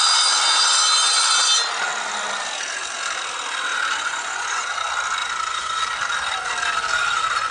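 Porter-Cable 7¼-inch circular saw with a water-fed diamond blade cutting through granite: a loud, steady whine with many tones that stops abruptly about one and a half seconds in. A quieter steady noise follows, with two sharp clicks near the end.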